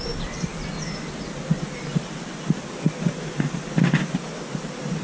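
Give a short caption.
Outdoor ambience.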